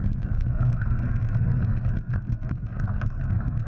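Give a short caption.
Steady low rumble of wind and ride vibration picked up by a GoPro Hero3 on a mountain bike riding a dirt trail, with scattered clicks and knocks from bumps in the track.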